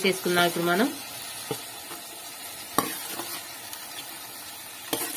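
Boiled green beans being scraped with a spoon off a steel plate into a hot steel kadai, with a soft sizzle of frying and a few sharp clicks of the spoon against the steel.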